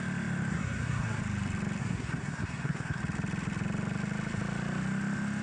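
Single-cylinder four-stroke motorcycle engine running steadily with evenly spaced firing pulses, its idle screw being turned down toward a low idle of about 1200–1500 RPM after the air-fuel mixture screw was set at the highest RPM during carburetor tuning.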